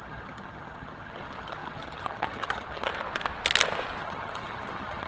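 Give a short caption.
Small twig campfire, newly caught, crackling with scattered sharp pops and snaps.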